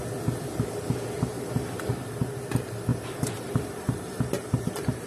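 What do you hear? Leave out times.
Water at a full boil bubbling in an aluminium pot, with irregular small pops and soft plops as cauliflower florets are dropped in one by one, over a steady low hum.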